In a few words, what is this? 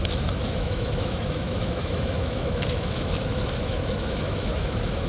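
fountain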